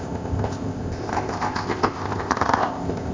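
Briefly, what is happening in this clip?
Scissors cutting through a sheet of white chart paper: irregular snips with the paper rustling as it is turned and handled.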